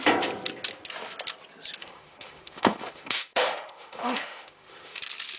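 Clinks, clatter and scraping as hot raku pieces are handled and covered in sawdust, with a sharp crack about three seconds in.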